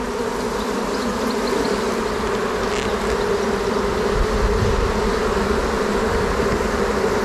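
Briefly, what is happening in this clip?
Honeybees buzzing steadily in a steady hum around an opened hive as its frames are handled.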